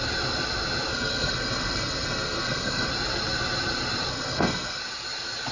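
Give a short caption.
Metal spoon stirring and scraping around a saucepan of liquid on the stove, a steady low scraping noise.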